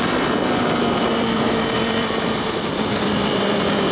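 Motorcycle cruising at a steady speed: an even engine tone under heavy wind rush on a helmet-mounted microphone.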